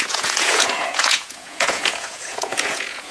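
Album sleeves and cardboard rustling and crinkling as records are slid out from a packed shelf, with a few sharp clicks and knocks, the sharpest about one and a half seconds in, then quieter handling.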